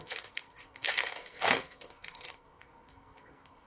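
Plastic packaging crinkling in a few rustling bursts, then several light clicks as sports cards are handled.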